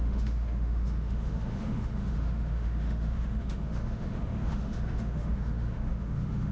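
Steady low rumble and hum inside a Shinkansen bullet-train carriage, with a few faint clicks.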